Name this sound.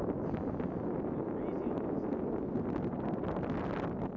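wind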